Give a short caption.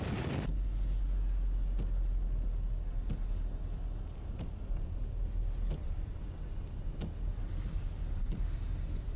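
Wind buffeting an outside-mounted microphone, over a car's tyres swishing through standing floodwater.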